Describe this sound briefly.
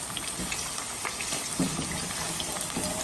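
Battered chicken pieces frying in hot oil: a steady sizzle and bubbling, with scattered sharp pops and clicks.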